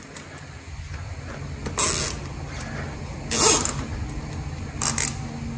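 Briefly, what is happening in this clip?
Plastic zip tie being cinched tight, its teeth ratcheting through the locking head in four short zipping bursts.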